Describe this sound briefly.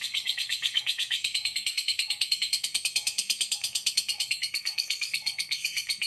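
Lovebird chattering in a long ngekek.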